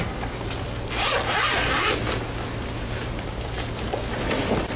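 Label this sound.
clothing rustle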